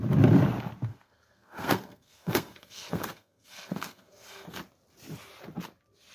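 Soft footsteps, about every two-thirds of a second, after a longer burst of rustling about half a second in.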